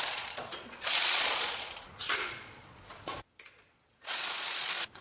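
Milwaukee ratchet working bolts loose in several short spells, the last one a steady run of just under a second, as the power steering and accessory brackets are unbolted.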